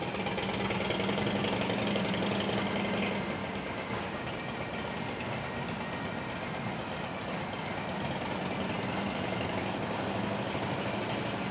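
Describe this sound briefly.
Procession of vehicles, a fire department van and a fire chief's SUV among them, driving slowly past one after another, with a steady sound of engines and traffic.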